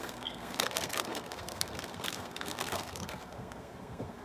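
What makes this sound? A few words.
plastic bag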